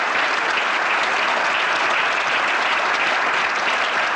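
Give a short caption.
Audience applauding.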